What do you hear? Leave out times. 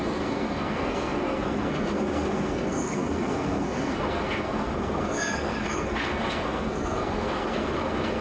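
A converted Ezh3 metro carriage, now a track-measuring car, running along a metro line, heard from the driver's cab.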